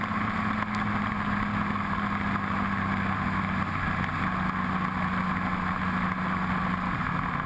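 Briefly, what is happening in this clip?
Ski-Doo snowmobile engine running steadily at cruising speed.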